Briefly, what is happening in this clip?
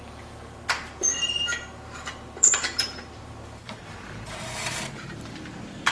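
Steel tongs clinking and clanking against the steel blade and an electric heat-treating kiln: a series of sharp metallic knocks, a few of them ringing briefly.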